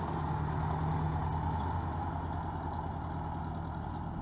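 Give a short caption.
Ford 600 tractor's four-cylinder engine running after sitting unused for 20 years.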